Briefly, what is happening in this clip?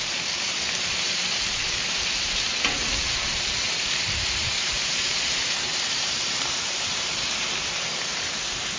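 Bacon-wrapped meatloaf sizzling in grease on a Blackstone flat-top griddle, a steady frying hiss. A few sharp clicks come from the metal spatula and tongs against the griddle top as the loaf is turned.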